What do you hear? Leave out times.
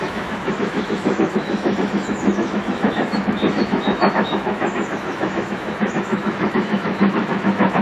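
Distant steam locomotive, Midland 4F 0-6-0 No. 43924, working a train, its exhaust beats coming in a steady run and growing louder as it approaches.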